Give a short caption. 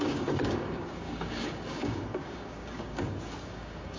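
Aluminium window template knocking and rubbing against a Ford Explorer's door frame as it is worked out of the window opening: a few sharp knocks.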